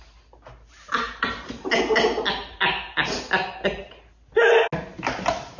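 Breathy laughter in quick short bursts, about three a second, with one louder pitched cry near the end.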